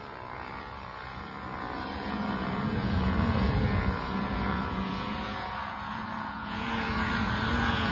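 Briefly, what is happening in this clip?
Turbocharged Honda F20B engine in a mid-engine CRX revving hard on sand, its pitch sweeping up and down.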